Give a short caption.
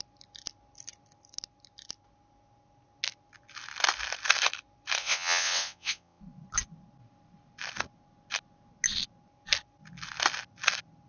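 Close-up handling sounds of a plastic eyeshadow palette: scattered clicks and taps, with bursts of scratchy scraping.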